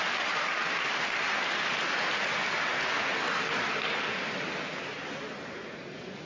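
Audience applauding, loudest at first and then slowly dying away.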